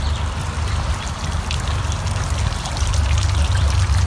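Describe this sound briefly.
Tiered garden fountain splashing steadily: water spilling over the rim of the upper bowl and pattering into the basin pool.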